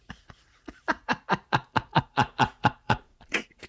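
A man's quiet, breathy laugh: a quick run of about a dozen short pulses that thins out and stops near the end. It is an embarrassed laugh at his own words.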